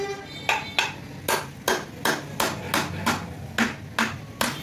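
Small hammer tapping repeatedly on the aluminium head of a 70cc single-cylinder motorcycle engine: a steady run of sharp metal knocks, about two to three a second, some ringing briefly.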